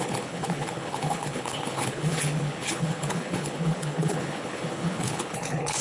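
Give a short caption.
Screwdriver backing out the small screws of a plastic mosquito-racket handle, with the case being handled: scattered light clicks and ticks, irregularly spaced.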